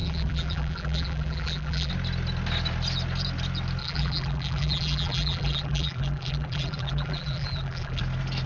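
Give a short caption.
Tracked excavator's diesel engine running steadily under work, with many short clanks and rattles from its steel tracks and the dirt and stones it moves.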